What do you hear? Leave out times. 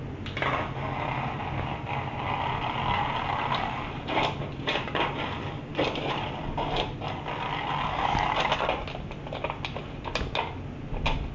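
A clear plastic dome cup lid being nosed and shoved across a tile floor by a ferret. It scrapes along the floor in long stretches, with frequent sharp clicks and clatters as it knocks and tips, over a low steady hum.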